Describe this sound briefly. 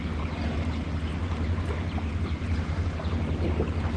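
Bow-mounted electric trolling motor running with a steady low hum, while water laps and trickles against the boat's hull with small splashes and ticks.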